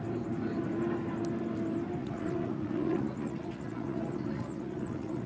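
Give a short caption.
Unlimited hydroplanes running at racing speed across the water: a steady engine drone at one constant pitch over a rush of noise.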